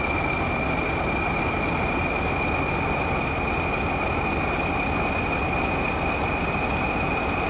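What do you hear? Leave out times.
English Electric Class 40 diesel locomotive's 16-cylinder turbocharged engine running steadily after a warm start. A loud, steady turbocharger whistle rises slowly in pitch over the running engine.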